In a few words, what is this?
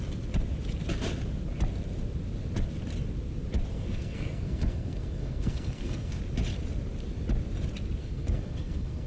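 machete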